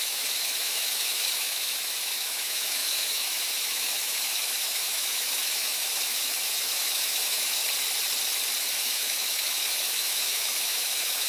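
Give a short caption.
Small waterfall splashing into a shallow rocky stream: a steady rushing and splashing of water.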